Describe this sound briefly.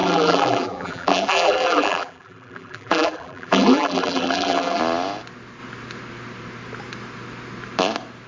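T.J. Wisemen Remote Controlled Fart Machine No. 2 playing a series of recorded fart sounds through its speaker, about eight of them with short gaps between. Most are drawn out and waver in pitch, one is a rapid sputter, and the last is brief.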